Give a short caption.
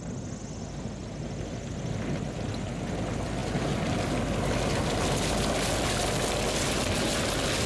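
Cessna 172 engine and propeller.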